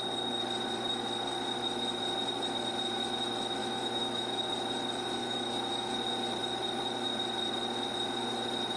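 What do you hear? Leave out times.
Metal lathe running with a boring bar taking a light finishing cut inside a steel DOM tube held in a 4-jaw chuck: a steady hum with a high whine.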